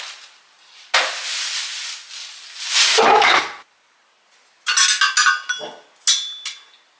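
Plastic shopping bag rustling and crinkling, heaviest around the middle, then a run of sharp glass-and-metal clinks with short ringing tones and one last ringing clink near the end.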